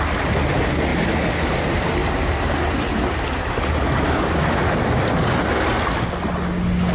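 Small sea waves washing onto a sand-and-pebble shore, with some wind on the microphone; the wash swells near the end. A faint steady low hum comes in during the last couple of seconds.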